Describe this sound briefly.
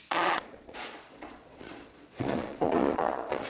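Knocks, clunks and rattles of a Polaris Sportsman 500 ATV's plastic body panels and parts being worked loose and handled.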